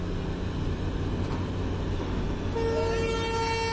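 A steady low engine rumble, then about three seconds in a long, steady single-note locomotive horn blast from an approaching train.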